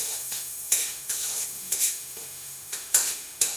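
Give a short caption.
A metal spoon stirring and scraping in a stainless steel pot while garlic and onion sauté in butter, with a faint sizzle.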